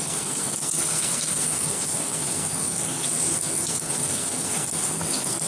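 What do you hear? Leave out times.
Sabudana vadas deep-frying in a kadhai of hot oil: a steady sizzle, with a few light clicks scattered through it.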